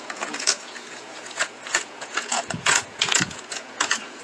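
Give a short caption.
Stiff clear plastic blister and cardboard backing of a die-cast toy car package being pried and torn open by hand.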